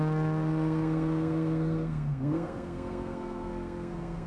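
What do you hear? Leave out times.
A classic racing car's engine, heard from on board at a steady level, pulls hard through the gears.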